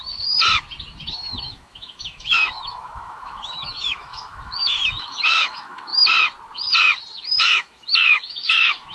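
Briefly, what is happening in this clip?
Raptor nestlings at the nest begging for food while being fed.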